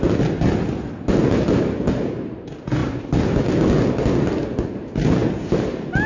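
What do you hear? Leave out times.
Aerial fireworks bursting: rapid bangs and crackling from exploding shells.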